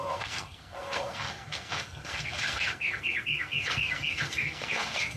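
A bird calling: a few lower notes early on, then a quick run of short high chirps, about three a second, through the second half. Scattered clicks and knocks sound underneath.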